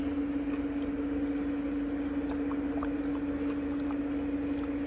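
A steady motor hum held at one pitch over a low rumble, with a few faint light clicks of a dog lapping water from a bowl.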